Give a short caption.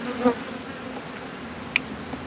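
Honey bees humming steadily over an open hive whose frames are out, with two louder, wavering buzzes.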